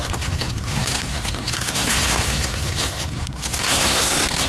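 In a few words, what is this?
dry leaves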